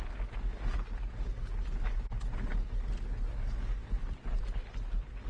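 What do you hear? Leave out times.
Wind and jolts buffeting a bike-mounted action camera's microphone with a heavy, steady rumble, over the crunch and crackle of mountain bike tyres rolling up a loose, stony dirt track.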